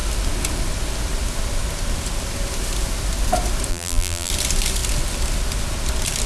night birds, light snowflakes on paper, low traffic and gas furnace sounds
Slovenia, 12 February 2013, 00:17